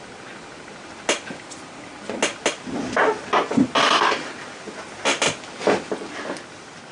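Painting tools clattering and clinking as they are handled: a run of sharp clicks and short knocks of small hard objects, the loudest cluster about four seconds in.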